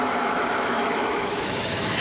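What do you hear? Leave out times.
A hose spray nozzle hissing as it fills a plastic bucket with water.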